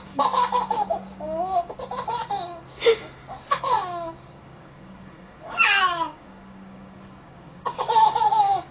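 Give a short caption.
A baby laughing in repeated bursts of high, pulsing giggles, one of them a falling squeal, over a faint steady hum.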